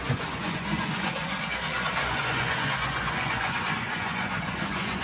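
Life-Like HO scale 2-6-0 steam locomotive, made by PlayArt, running on track with a steady mechanical noise from its motor and gear train, a lot of noise. The mechanism is loose and sloppily made, with a lot of play in the wheels and a brass replacement middle-axle gear, and the owner has not been able to tune it into running smoothly.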